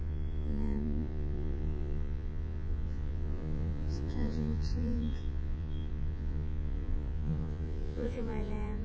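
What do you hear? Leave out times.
Steady low rumble of car cabin noise as the car crawls through street traffic, with snatches of voices now and then.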